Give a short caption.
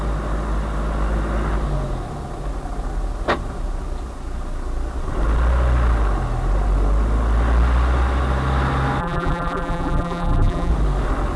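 Engine and running noise of a vehicle driving along a rough dirt track, heard loud from inside the cab, with a steady low rumble and occasional sharp clicks or knocks.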